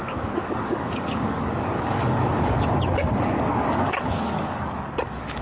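Chicken clucking: a few short, separate clucks about three, four and five seconds in, over a steady low background noise.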